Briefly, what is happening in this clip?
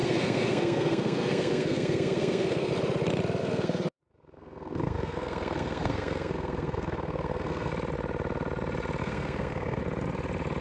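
Small single-cylinder mini bike engines running at speed, heard from on board the riding bike.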